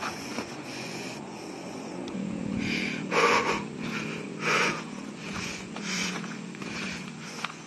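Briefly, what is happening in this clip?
Footsteps crunching over dry palm fronds and leaf litter on a walk.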